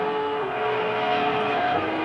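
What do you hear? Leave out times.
Gong Station numbers-station recording.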